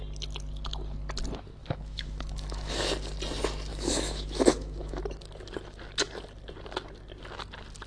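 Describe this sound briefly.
Close-miked eating of bony spicy braised fish: wet chewing and sucking at the meat around the bones, with frequent sharp mouth clicks and small crunches.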